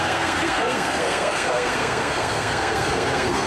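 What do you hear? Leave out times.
Diesel engines of several combine harvesters racing over a dirt track: a loud, continuous mix of engine noise.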